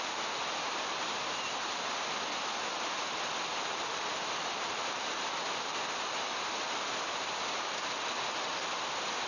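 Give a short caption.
Steady, even rushing noise that does not change, in the manner of flowing water.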